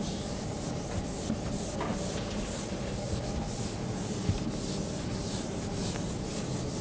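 Chalkboard eraser rubbing across a chalkboard in quick back-and-forth strokes, about two or three a second.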